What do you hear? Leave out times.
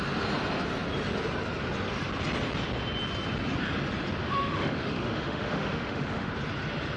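Four-unit diesel locomotive lash-up pulling a long double-stack intermodal train slowly past, engines running under power and car wheels clacking over the rail joints.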